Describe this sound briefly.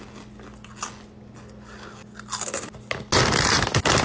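Close-miked eating sounds: soft bites, chewing and wet mouth clicks on a sub sandwich.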